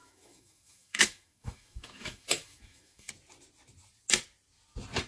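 Scattered small, sharp clicks and taps, about ten over five seconds, from manicure items being handled while a gel-polish swatch tip is wiped and degreased.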